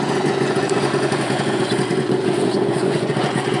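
Snowmobile engine idling steadily, with a fast, even pulse.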